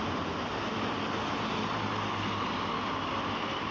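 An Eka intercity coach passing close by: its diesel engine and tyres make a steady, loud rush of road noise.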